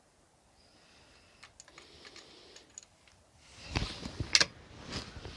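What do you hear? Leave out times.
Ruger No. 1 single-shot falling-block rifle's action being worked by hand to reload between shots. Faint metallic scraping gives way to a run of sharp metal clicks and clacks.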